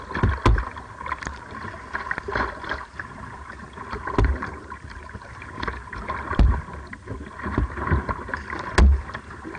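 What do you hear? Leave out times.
Kayak paddle strokes splashing and water rushing along the hull of a slalom kayak, heard from the bow deck.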